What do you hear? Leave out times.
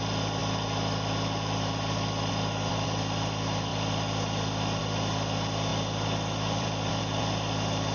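Kubota BX23S sub-compact tractor's three-cylinder diesel engine running steadily while the backhoe hydraulics work the boom and thumb.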